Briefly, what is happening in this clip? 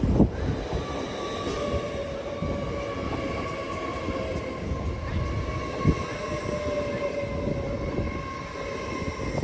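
A train moving slowly over the rails, rumbling.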